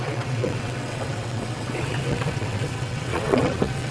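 A boat engine running with a steady low drone, under a haze of wind and water noise.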